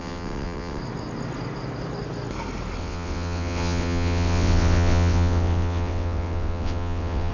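Road traffic: a motor vehicle passes close by, its low engine rumble swelling to a peak about five seconds in and then fading. Before that, for the first couple of seconds, a steady background with a high, rapidly pulsing chirp.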